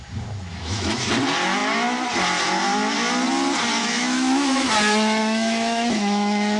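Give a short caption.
Rally cars driven flat out, one after another: engines revving hard, their pitch climbing through each gear and dropping at the gear changes.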